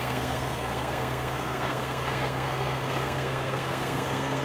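Miller Industries Vulcan 950 rotator tow truck's diesel engine running steadily, powering the hydraulic winch as it takes up cable on a heavy load.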